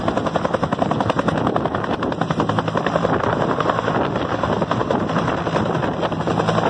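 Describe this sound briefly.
Bell UH-1 Huey helicopter running close by, its two-blade main rotor beating rapidly and steadily as it hovers low, settles on the grass and lifts off again.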